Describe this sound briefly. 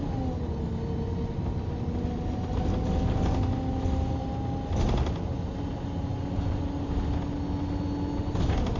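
Rear engine and Voith automatic gearbox of a 2012 MAN Lion's City G NG313 CNG articulated bus, heard from inside right above the engine, pulling under load.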